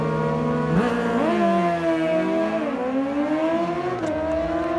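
Two drag-racing sport bikes, one a Suzuki GSX-R, held at steady revs on the start line, then launching about a second in and accelerating hard away down the strip. Engine pitch climbs, then drops sharply at a gear change about four seconds in.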